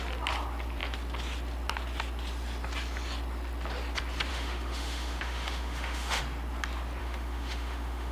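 Steady low hum, with about a dozen small clicks and taps scattered through it from papers and pens being handled on a table.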